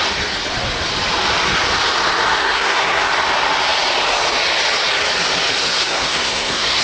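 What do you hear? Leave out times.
Steam locomotive 70013 Oliver Cromwell, a BR Standard Class 7 Britannia Pacific, passing with its train under steam.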